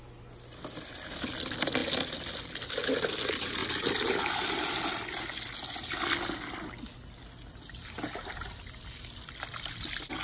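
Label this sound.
running water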